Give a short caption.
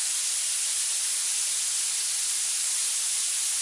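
Violet (purple) noise: a steady, unchanging hiss weighted heavily toward the very high end, with almost no bass.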